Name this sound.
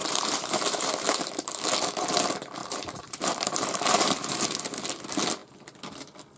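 packaging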